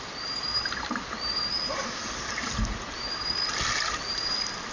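A few hollow knocks and splashes from the canoe and its paddles in the water, the loudest about three seconds in and again a second later. Behind them, a small bird repeats a short, high, slightly rising note about once a second.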